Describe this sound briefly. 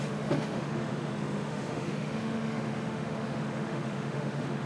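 Heavy diesel engine running at a steady pitch.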